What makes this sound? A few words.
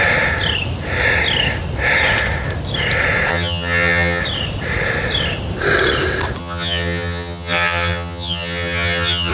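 breathing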